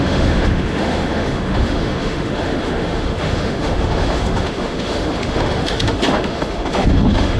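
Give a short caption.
Wind and road noise from a moving bicycle, with motor vehicles passing in several swells.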